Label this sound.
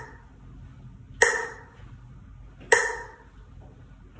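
metronome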